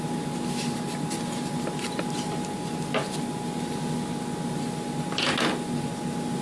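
Steady low hum with a thin constant whine, broken by a few light clicks and a louder double tap about two thirds of the way in, from hands handling a ruler and paper on a table.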